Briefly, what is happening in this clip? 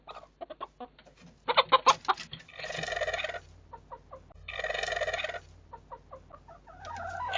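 Domestic chickens clucking and calling.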